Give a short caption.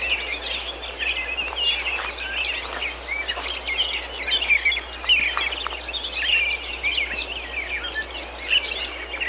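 A dense chorus of many small songbirds chirping and singing at once, a continuous stream of quick high chirps, over a steady low hum.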